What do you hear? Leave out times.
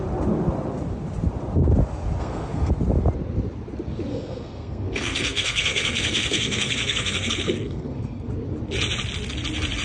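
Young racing pigeons in a loft aviary, with faint bird sounds over a low rumble of wind on the microphone and a few soft thumps.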